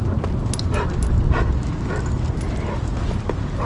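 A Doberman on a leash searching for a scent, with a few faint short sounds from the dog about a second in, over a steady low rumble.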